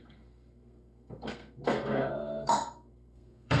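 A man's brief wordless vocal sound, a murmur, in the middle. It is followed by a sharp click and then a louder knock near the end as a bowl is taken from the kitchen counter.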